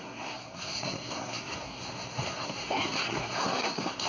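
Padded practice spears knocking together and feet scuffling on grass, a string of irregular soft knocks that grows busier and louder toward the end as the fighters close in.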